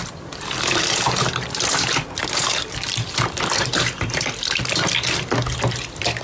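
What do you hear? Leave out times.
Clear slime full of air bubbles being pressed and squeezed by hand, giving wet squelching and crackling in repeated bursts.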